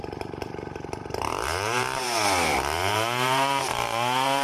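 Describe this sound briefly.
Large two-stroke chainsaw ripping a coconut log lengthwise.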